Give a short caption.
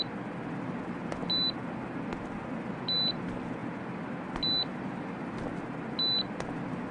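Bedside patient monitor giving its heart-rate beep.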